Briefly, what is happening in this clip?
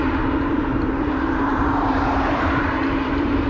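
Motorbike engine running at a steady cruising speed, a constant drone with no change in pitch, with wind rumbling on the microphone.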